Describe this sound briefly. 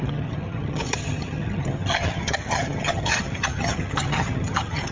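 Giant panda chewing a carrot: rapid, crisp crunches all through.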